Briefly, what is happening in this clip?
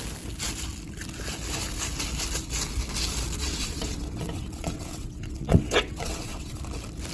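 Plastic disposable glove crinkling and rustling as a gloved hand holds and fills a cooked jumbo pasta shell. Now and then a light click or knock.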